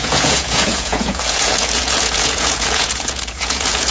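Plastic packaging crinkling and rustling in irregular bursts as a bagged 3-pack of leggings is handled and unwrapped.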